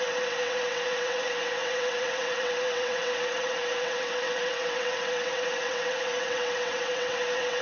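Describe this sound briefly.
A vacuum runs steadily with one strong, even hum. Its suction is drawn through a sealed container to pull automatic transmission fluid slowly up nylon tubing from the transmission pan through the dipstick tube.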